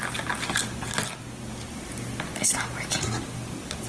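Sped-up stirring: a metal spoon scraping and clicking in a plastic bowl of glue, in quick irregular ticks, with garbled sped-up voices and a steady low hum underneath.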